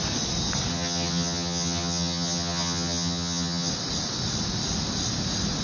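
Steady high-pitched insect chorus over a constant low rumble, with two faint ticks about a second in.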